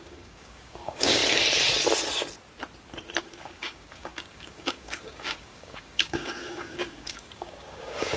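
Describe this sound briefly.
Close-miked chewing and crunching of a cold acorn jelly rice soup with kimchi and vegetables: many short crisp crunches.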